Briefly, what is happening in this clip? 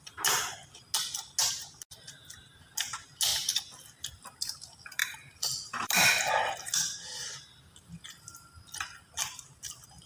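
Eating sounds: a metal spoon clinking and scraping against a ceramic rice bowl and plate, with mouth clicks from chewing, in sharp irregular ticks and a few louder clatters.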